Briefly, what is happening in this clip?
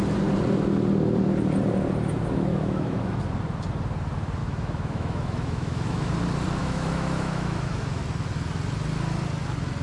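Yamaha Mio automatic scooter's small single-cylinder engine running steadily on the move, its note rising and falling a little with speed, over road and traffic noise with a few vehicles passing.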